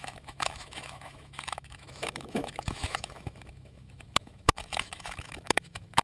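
Scattered sharp clicks and knocks, the handling noise of a camera inside an open glider cockpit, over a low steady hum.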